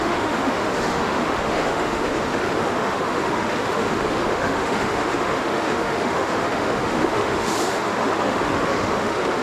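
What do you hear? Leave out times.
Shallow, clear creek running over a gravel and cobble bed: a steady rush of moving water.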